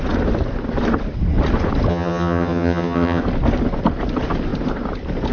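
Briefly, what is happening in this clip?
Mountain bike riding fast down a rocky trail: tyres running over loose stones and the bike rattling, with many sharp knocks from rocks and wind rushing over the microphone.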